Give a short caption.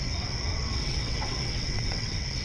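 Crickets chirping steadily in the background.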